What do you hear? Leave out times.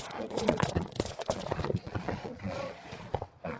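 Skullcandy headphones and their packaging being handled and unpacked: a rapid, irregular run of clicks, knocks and rustles.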